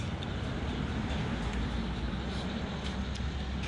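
Steady road traffic noise from cars passing on the street, with a low engine rumble.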